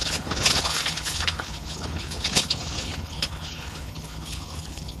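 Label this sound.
eating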